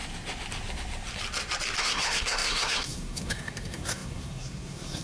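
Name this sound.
angle grinder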